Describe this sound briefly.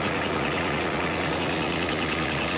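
Kubota B1502 compact tractor's diesel engine idling steadily.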